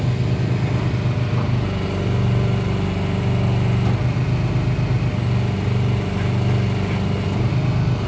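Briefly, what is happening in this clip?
Small engine on a shed-hauling tilt trailer running its hydraulics, steady throughout, its note shifting now and then under load as the shed is pushed off the tilted bed.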